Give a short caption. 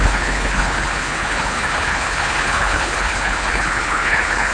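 Heavy rain drumming steadily on a corrugated metal roof, an even hiss throughout.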